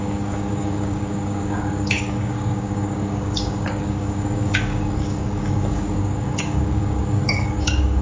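Eating sounds: soft wet chewing and mouth clicks, with a dozen short light clicks scattered through, over a steady electrical hum.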